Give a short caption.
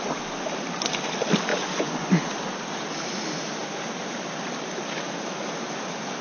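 Steady rush of a shallow, rocky trout stream.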